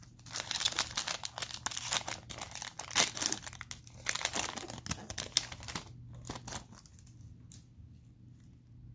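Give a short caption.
Cellophane wrapper of a Panini Mosaic football cello pack being torn open and crinkled by hand.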